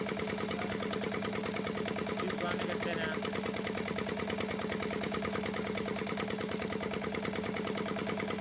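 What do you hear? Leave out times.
An engine running steadily at one constant speed, with an even pitch and a fast, regular pulse that does not change.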